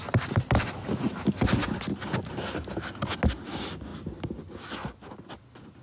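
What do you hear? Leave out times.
Sharp clicks and knocks of a finch pecking and cracking black oil sunflower seeds in a window-mounted feeder.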